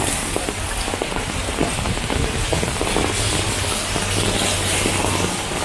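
Steady rain falling on a wet street, an even hiss with many close drops ticking.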